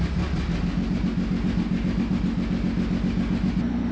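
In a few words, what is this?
car engine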